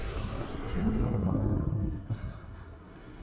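BMX bike rolling over paving stones with wind on the microphone, with a short hiss near the start and a low rumble in the middle before it quietens.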